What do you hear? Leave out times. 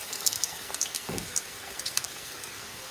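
Egg-battered fish fillets deep-frying in a saucepan of hot oil: a faint hiss.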